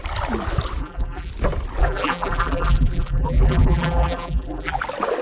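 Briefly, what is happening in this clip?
Canoe being moved on the water: irregular splashing and knocks against the hull.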